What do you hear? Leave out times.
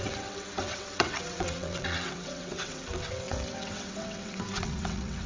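Chopped onion, garlic and tomato paste sizzling in butter in a non-stick frying pan while being stirred with a slotted spatula: a steady sizzle broken by frequent short scrapes and taps of the spatula on the pan.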